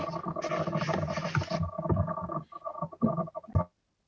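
Rustling and scraping handling noise close to the microphone, with a few sharper knocks in the second half, cutting off suddenly just before the end.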